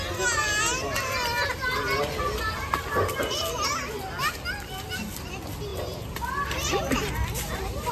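Young children's voices calling and squealing as they play and run, heard from some distance, with short high cries coming and going throughout.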